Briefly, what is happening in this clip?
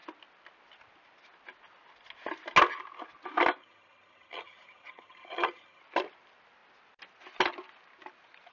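A badger knocking and shoving a small wooden feeder box about on paving slabs.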